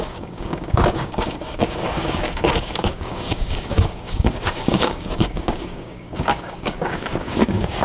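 Cardboard shipping box being opened with the back of a knife blade: irregular, scattered sharp snaps and scrapes as the packing tape gives and the stiff flaps are pulled back.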